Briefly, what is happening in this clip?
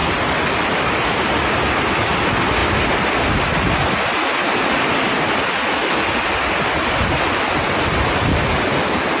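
A waterfall cascade: white water rushing steadily over rocks and logs in a forest creek.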